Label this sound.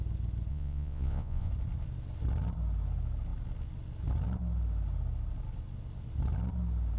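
car engine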